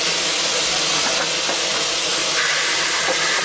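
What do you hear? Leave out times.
Steam hissing steadily as it escapes from around the cylinder and valve gear of a 1915 Baldwin 0-6-2T steam locomotive.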